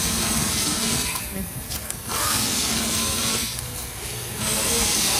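Compressed air hissing into stretched 37-inch tires on 26x16 rims to seat the beads, in three long bursts with short pauses between, over a steady low hum.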